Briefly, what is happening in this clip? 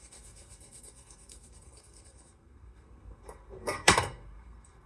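Fresh garlic rasped on a handheld flat grater in several spells of quick scraping strokes.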